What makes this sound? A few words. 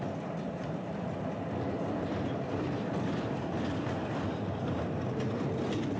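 freight train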